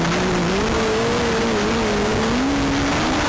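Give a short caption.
Grasstrack racing sidecar engine at race pace, heard from onboard over a dense rushing of wind and track noise.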